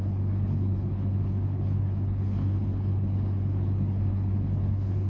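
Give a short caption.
Steady low mechanical hum, with a few faint, short scratches of a Parker Vector calligraphy fountain pen nib on paper as a small heart is drawn.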